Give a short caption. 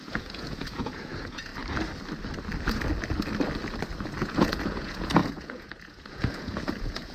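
Mountain bike riding down a rocky trail: tyres crunching over loose stones, with scattered sharp knocks and rattles from the bike.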